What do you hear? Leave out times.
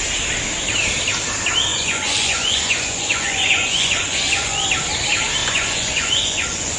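Outdoor ambience: a steady, high-pitched insect drone with birds chirping and calling over it, and a run of faint, evenly spaced ticks.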